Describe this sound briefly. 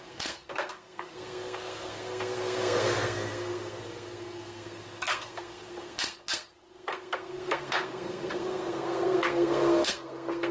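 Several sharp knocks and clicks as pine frame pieces are handled and set against each other on a wooden workbench, over a steady hum.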